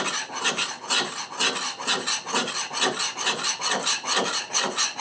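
Steel plane iron being freehand honed on an oiled oil stone: quick, even back-and-forth scraping strokes of the bevel against the abrasive.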